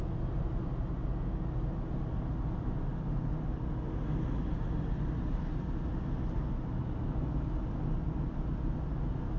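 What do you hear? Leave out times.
Steady low engine and road rumble inside a vehicle's cabin while driving along at a constant speed.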